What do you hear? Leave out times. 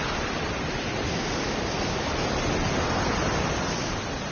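Small waves breaking and washing up a sandy beach: a steady rush of surf that swells gently and eases off.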